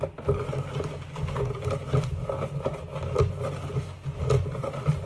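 Wire balloon whisk stirring a dry flour mixture in a plastic bowl, scraping and tapping against the sides in quick repeated strokes.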